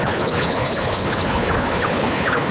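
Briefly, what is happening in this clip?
Chorus of songbirds.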